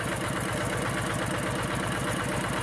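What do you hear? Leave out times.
Kubota single-cylinder diesel engine of a two-wheel walking tractor running with a steady beat.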